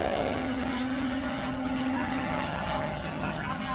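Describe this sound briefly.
Several autograss special buggies racing together on a dirt track. Their engines overlap, each rising and falling in pitch as the drivers accelerate and lift through the bends.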